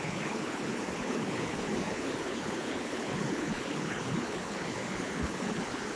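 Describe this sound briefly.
Rushing water of a stream, a steady noise that grows slowly louder.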